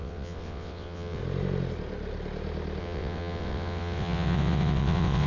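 Mercedes estate car driving past towing a small box trailer: engine hum and tyre noise build as it comes closer, loudest about four and a half seconds in.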